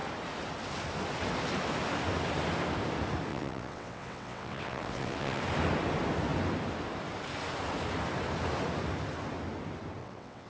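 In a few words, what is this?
ocean waves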